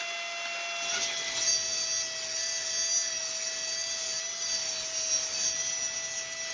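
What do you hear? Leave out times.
Sharp wooden knocks and taps as pieces of a wooden frame are handled and fitted.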